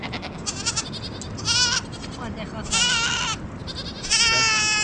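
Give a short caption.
Goat bleating again and again.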